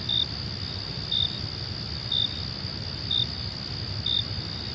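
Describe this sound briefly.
Night insect chorus: crickets giving a steady high-pitched trill.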